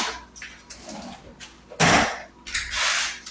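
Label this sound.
plastic bag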